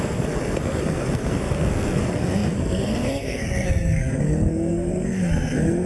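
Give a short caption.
Engine of a rear-wheel-drive Suzuki slalom car driven hard, heard from on board. The revs rise and fall again and again.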